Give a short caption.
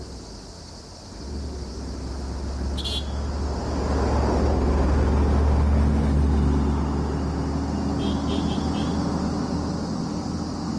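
A vehicle engine drawing near and idling close by.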